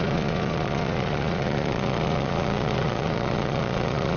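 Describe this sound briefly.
Troy-Bilt riding lawn mower engine cranked by its electric starter on power from a portable jump starter, because the mower's lead-acid battery is dead.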